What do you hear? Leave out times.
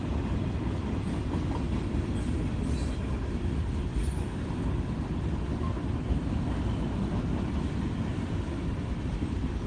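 CSX freight train's hopper, gondola and coil cars rolling past close by: a steady loud rumble of steel wheels on rail.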